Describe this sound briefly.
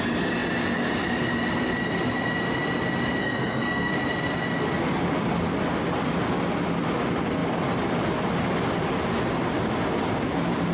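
Long Island Rail Road electric multiple-unit train in an underground station: a steady rumble under a high electric whine from its propulsion.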